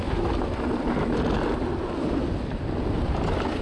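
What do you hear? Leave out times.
Cube Stereo 150 TM mountain bike riding down a dirt trail: steady tyre noise on the ground, with scattered knocks and rattles from the bike over bumps.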